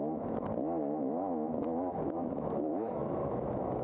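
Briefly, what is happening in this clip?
250 cc dirt bike engine during an off-road race, its revs rising and falling over and over as the throttle is worked, with scattered knocks and clatter throughout.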